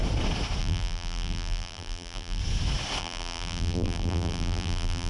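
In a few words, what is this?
wind noise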